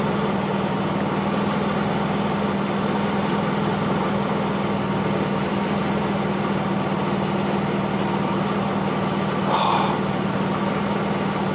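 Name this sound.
cricket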